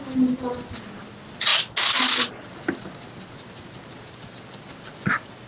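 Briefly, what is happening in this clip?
Scratchy rustling from hands handling a paint sponge and a clear plastic piece over a wooden cutout on a craft table.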